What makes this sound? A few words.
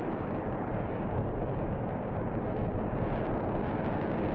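jet engine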